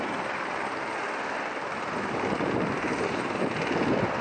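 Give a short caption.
Light turbine helicopter running on a helipad: a steady, even engine-and-rotor noise that holds level throughout.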